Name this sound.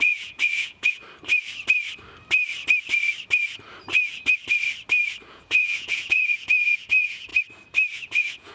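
whistle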